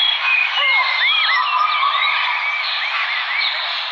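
A chorus of animal calls: many short, overlapping chirps that rise and fall in pitch, over a steady hiss.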